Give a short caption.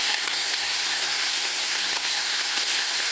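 Chopped yellow onion and garlic sizzling as they fry in a hot stainless steel saucepan, a steady hiss.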